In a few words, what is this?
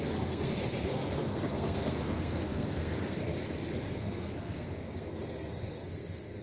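freight train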